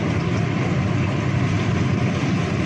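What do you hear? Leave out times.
Steady rushing noise of a gas stove burner heating a lidded wok, with chicken simmering in water inside it. A few faint ticks come through.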